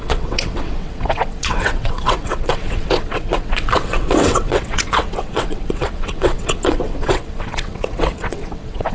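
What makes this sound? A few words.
person eating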